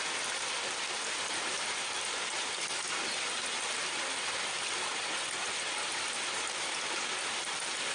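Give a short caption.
Light drizzle falling steadily on a puddle and wet ground, an even patter of many small drop ticks.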